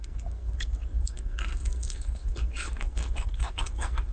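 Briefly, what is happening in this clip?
Close-miked biting and chewing of brown sugar glutinous rice cakes (hongtang ciba): a dense run of small crackles and wet mouth clicks.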